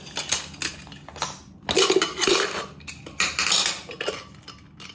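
Cookware clattering: a plastic sieve, a steel bowl and an aluminium pressure cooker being handled on a stone counter, giving several short knocks and clinks, the loudest about two seconds in.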